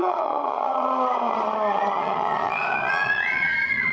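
A group of stage actors screaming together as a mob: several held, overlapping voices that start suddenly, with one rising higher near the end.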